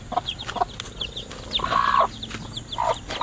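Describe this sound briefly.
A mother hen clucking over and over to her days-old chicks, with the chicks cheeping quickly and continuously.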